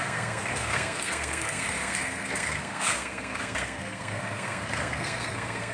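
Motorboat engine running steadily with a low hum, and a brief sharp clatter about two and a half seconds in.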